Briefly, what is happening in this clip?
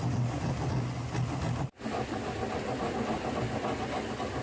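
A narrow hand saw cutting a round hole through a wooden plank, with back-and-forth strokes in a steady rhythm.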